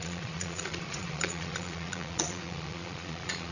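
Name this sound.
wrapping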